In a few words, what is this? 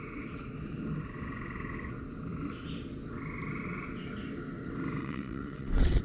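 frog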